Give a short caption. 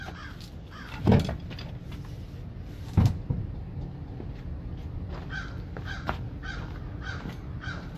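Scattered metal clanks and knocks from a pry bar and tools working on a heavy truck's rear wheel end and brake drum, with bird calls, crow-like caws, at times.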